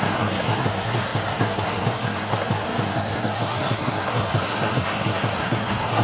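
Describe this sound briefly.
A 1950s–60s Stirling hot-air engine with twin flywheels running steadily, its crank and rods making a fast, even mechanical beat over a constant hiss.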